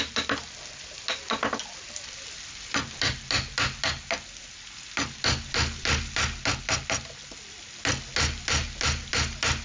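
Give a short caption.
A wood chisel driven into timber by rapid blows on its handle, chopping out a mortise.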